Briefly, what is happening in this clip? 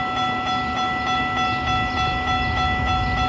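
Railroad crossing warning bell ringing steadily and repeatedly as the crossing signals are activated.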